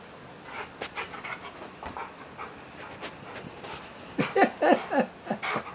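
Large dog (half Rottweiler, half Tibetan Mastiff) playing in a fleece blanket: soft rustling of the fabric, then, about four and a half seconds in, a quick string of short panting, whine-like sounds that drop in pitch, the loudest part.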